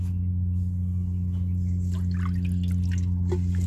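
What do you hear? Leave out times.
Dye liquid dripping and trickling from wet, freshly unbound fabric into a steel pot.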